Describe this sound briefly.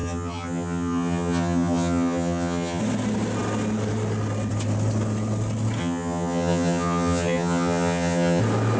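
Heavy diesel engine of a tracked logging machine running steadily under light load as the machine moves on a trailer, its pitch wavering slightly.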